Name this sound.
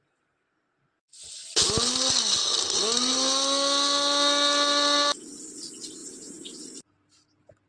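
blender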